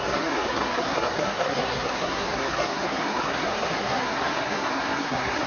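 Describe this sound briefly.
Steady, loud rushing background noise with no distinct events: an even wash like traffic or wind at an outdoor track.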